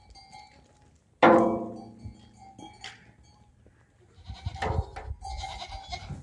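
Bleating from a flock of sheep and goats: one loud bleat about one and a half seconds in, then more, fainter animal calls in the second half.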